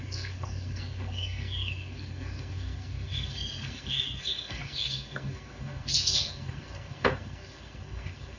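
Small birds chirping in short, repeated high notes, some rising and some falling, over a steady low hum. A single sharp click about six and a half seconds in.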